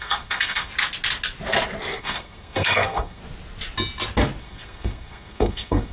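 Scattered clicks, taps and knocks of a baker handling a measuring spoon, packets and a stainless steel mixing bowl of flour, with one louder knock about two and a half seconds in and a brief metallic clink soon after.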